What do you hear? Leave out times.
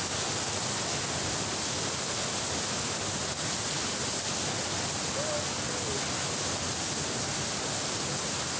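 Steady rain falling, an even hiss of water that does not let up.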